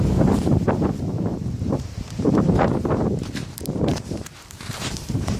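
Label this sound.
wind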